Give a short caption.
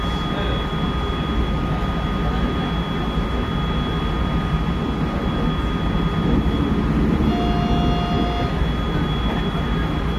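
Electric multiple-unit train running at speed, heard from just behind the driver's cab.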